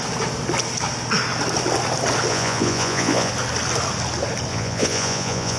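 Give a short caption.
Pool water splashing and churning as a Doberman swims and paddles close by, with a few sharp slaps of water.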